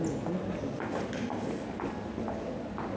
Lyon, Passage de l'Argue
Lyon, Passage de lArgue
Minidisc recording from 1999